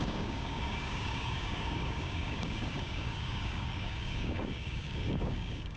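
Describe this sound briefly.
Wind rushing over the microphone and road noise from a road bicycle riding at speed.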